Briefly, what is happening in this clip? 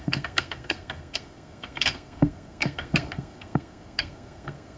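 Ratchet of a torque wrench clicking in short rapid runs, again and again, as the connecting-rod caps of an engine are tightened to torque.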